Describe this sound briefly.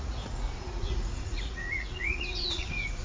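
Forest birds chirping and whistling.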